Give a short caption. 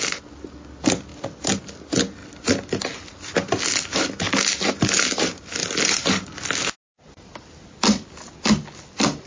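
Slime being pressed, stretched and squeezed by hand, giving a dense run of sticky crackles and pops as trapped air breaks through.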